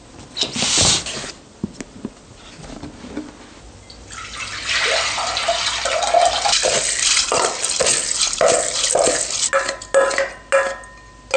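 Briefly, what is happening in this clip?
Water poured from a stainless steel bowl into a black stone pot, with clinks and knocks of the metal bowl against the pot.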